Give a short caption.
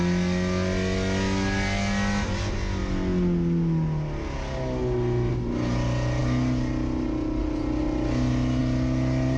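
Race car engine heard from inside the cockpit, pulling up through the revs.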